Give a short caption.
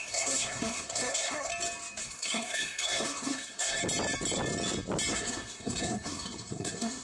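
Sleigh bells on a pony's saddle jingling in a steady rhythm as the pony moves.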